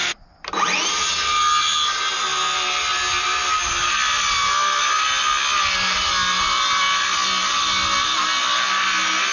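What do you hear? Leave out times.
DeWalt cordless circular saw cutting along the edge of a rough-sawn wooden siding board. A few light knocks come first.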